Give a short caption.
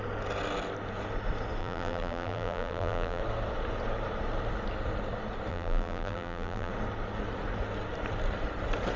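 Motorbike riding along a town street: the engine runs steadily, with wind and road noise rushing over the microphone.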